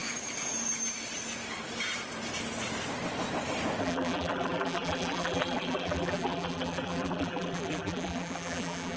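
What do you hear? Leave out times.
Covered hopper cars of a long freight train rolling past on a curve: steady wheel-on-rail noise with clickety-clack and a brief high flange squeal.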